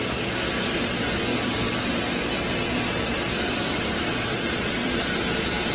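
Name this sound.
air compressor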